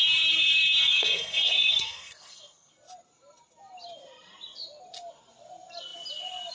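A metal spatula scrapes around a metal wok (kadai) as the cooked cabbage and egg is scooped out. It makes a loud, harsh grating with a couple of sharp clicks for about two seconds, then stops. After that, faint short bird calls and chirps can be heard.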